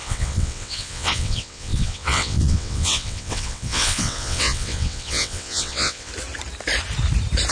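A dog barking faintly, a series of short, irregular barks, over a steady low rumble.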